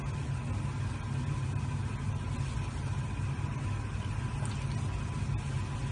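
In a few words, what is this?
hum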